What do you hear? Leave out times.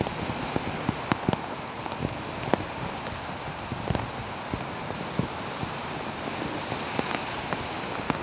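Steady rush of rain and muddy floodwater on a street as cars drive through it, throwing up wakes, with irregular sharp ticks of raindrops landing close to the microphone.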